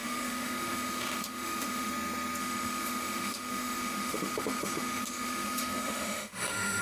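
A steady hum, with a few sharp taps and clinks as eggs and other ingredients go into an empty stand blender jar and its lid is handled; the blender itself is not running.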